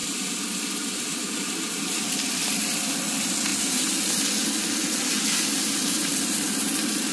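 Aged top sirloin steak sizzling steadily in a smoking-hot stainless-steel pan, a continuous hiss that grows a little louder about two seconds in, with a steady low hum underneath.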